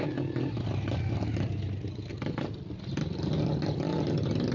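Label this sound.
motorcycle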